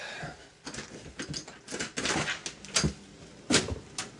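A door being opened onto a porch, with rustling and clunks of the handle and door, then several sharp knocks and clatters, the loudest about three seconds in and twice more near the end.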